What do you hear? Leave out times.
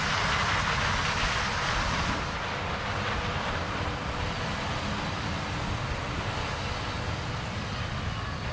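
Steady rushing noise in the field while a John Deere S670 combine harvests.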